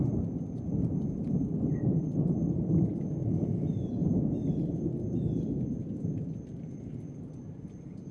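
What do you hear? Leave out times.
Rolling thunder.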